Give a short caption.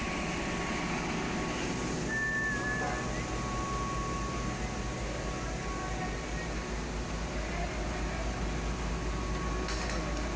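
Fortified rice extrusion line running: a steady machine drone with a constant high whine.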